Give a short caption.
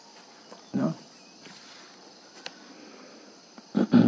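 Steady high chirring of insects.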